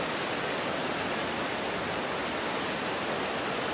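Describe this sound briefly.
Steady rush of whitewater rapids in a slalom course channel.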